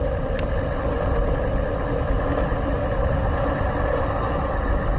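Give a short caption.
Mountain bike rolling along a dirt fire road, heard through an action camera's housing: a steady rumble of wind and tyre noise, with a few faint ticks and knocks from the trail.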